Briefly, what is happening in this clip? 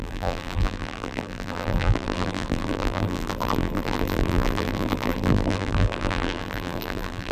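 Chromag Rootdown steel hardtail mountain bike descending a rough trail: tyres rolling over dirt and roots, with the frame and drivetrain rattling and many quick knocks from bumps.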